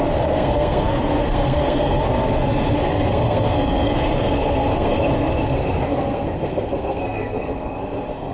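Double-stack container train's cars rolling over the rails with a steady rumble of wheels. It fades over the last few seconds as the end of the train passes.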